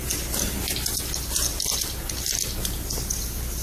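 Clay poker chips clicking against each other as a player fingers his chip stack: a run of light, irregular clicks over a low room hum.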